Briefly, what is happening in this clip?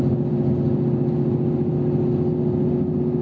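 Train engine running steadily, a loud, even hum holding nearly the same pitch throughout.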